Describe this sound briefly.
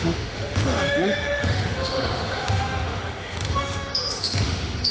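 Live basketball play on a hardwood court in a large, mostly empty hall.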